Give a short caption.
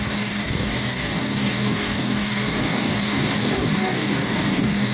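Ultimaker 2 3D printer printing: its cooling fans give a steady high hiss while the stepper motors whir and buzz in shifting pitches as the print head moves.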